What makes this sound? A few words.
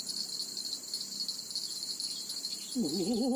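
insects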